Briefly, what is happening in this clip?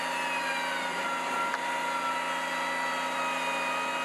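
HIMARS rocket launcher's reload hoist machinery running with a steady, layered whine as the boom lifts a rocket pod.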